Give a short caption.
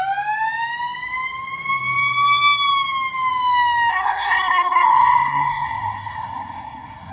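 Fire engine leaving its station.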